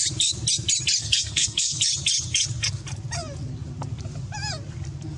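A fast, rhythmic rasping, about six strokes a second, for the first three seconds, then a monkey's high, wavering cries, several short calls rising and falling in pitch.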